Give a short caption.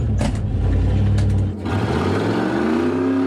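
Dodge 318 V8 in a Jeep DJ-5 postal truck revving up and down over and over during donuts and a burnout, over the hiss of spinning tires.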